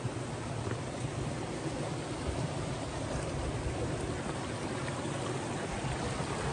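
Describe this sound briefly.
Small rocky forest stream pouring over boulders in little cascades: steady, close rushing and splashing of water.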